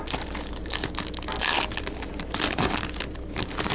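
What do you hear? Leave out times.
Baseball-card pack wrapper crinkling and cards rustling in the hands as packs are opened and the cards sorted, in uneven bursts with small clicks.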